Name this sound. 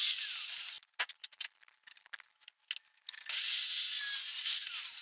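file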